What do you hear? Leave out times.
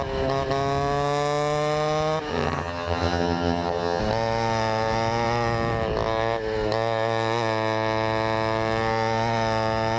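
Vintage go-kart's two-stroke engine at full throttle, heard from on board.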